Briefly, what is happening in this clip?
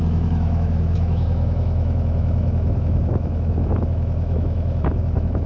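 Hamm 3205 smooth drum roller's diesel engine idling steadily, an even low drone.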